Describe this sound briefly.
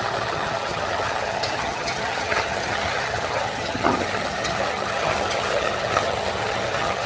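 Steady sizzling of cauliflower stir-frying in a nonstick wok. Scattered light clicks of chopsticks against the pan.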